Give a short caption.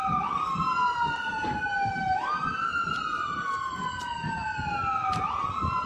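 A vehicle siren sounding a repeating wail.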